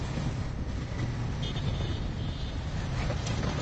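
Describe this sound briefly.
Steady road noise heard from a moving vehicle in city traffic.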